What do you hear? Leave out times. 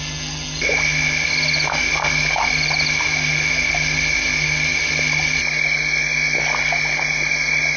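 Night chorus of frogs and insects at a waterhole.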